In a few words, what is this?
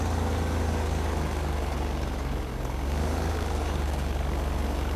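paramotor engine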